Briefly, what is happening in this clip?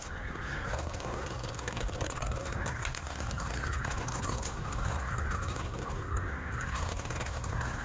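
Homemade battery-powered grass cutter, a small motor on a PVC pipe, running with a steady whir and an uneven rattling and crackling as it works through weeds.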